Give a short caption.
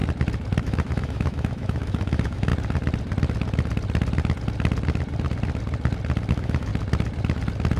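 Harley-Davidson Forty-Eight's air-cooled 1200 cc V-twin running through Vance & Hines exhausts: a steady, fast stream of sharp exhaust pulses, mostly low in pitch.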